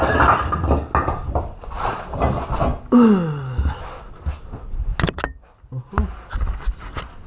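Steel hand tools and suspension parts clinking and clattering against each other and the concrete floor during work under a car's front suspension, with a sharp ringing metallic clink shortly before five and a half seconds in.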